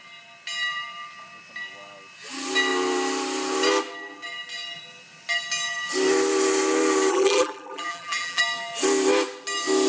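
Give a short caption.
A two-foot gauge steam locomotive, Monson Railroad No. 4, blowing a multi-note steam whistle with a hiss of steam. It gives two long blasts, a short one and a final long one, the grade-crossing signal. Afterwards the train rolls past with a regular clatter of knocks.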